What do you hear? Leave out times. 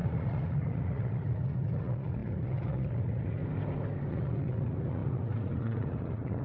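A formation of Spitfires flying past, their V12 piston engines giving a loud, sustained drone. Several engine notes overlap and fall in pitch as the aircraft pass.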